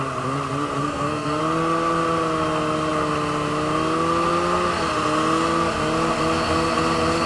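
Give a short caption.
Snowmobile engine running at steady speed for long stretches.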